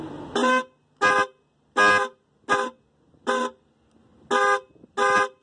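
Car's electric disc horn sounding in seven short blasts as a lead from the battery positive is tapped onto its terminal. Fed battery voltage directly this way, the horn sounds, so it works.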